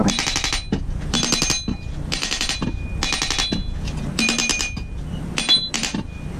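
Hammer tapping a titanium motorcycle exhaust pipe to loosen a tight-fitting neck and flange: quick runs of sharp metallic taps about once a second, the pipe ringing after each run.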